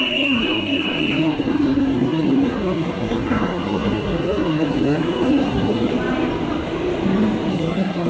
Title: 201811302220 JR Kyoto Station Kosei Line Platform
Date: 201811302220
Recorder: Zoom F1
Microphone: Roland CS-10EM
Location: Kyoto, Kyoto, Japan
GPS: 34.985487, 135.759484
Content: binaural trains platform people coughing noise alarm approaching kyoto japan japanese warning station night